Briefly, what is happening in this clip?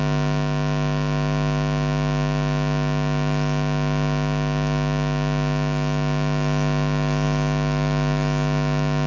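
Loud, steady electrical buzz.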